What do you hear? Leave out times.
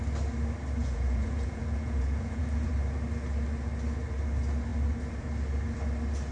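Steady low machinery hum, the running of an aquarium's pumps and air handling, with a few faint clicks.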